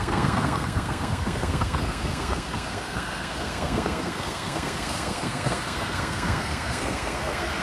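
Steady wind rushing over the microphone and road noise from riding on a moving motorbike or scooter through city traffic.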